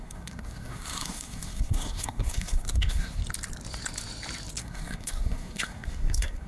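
Biting into and chewing a fried mini pastel pastry close to the microphone: a scatter of small crackles and clicks from the crust, with a few soft thumps of the chewing.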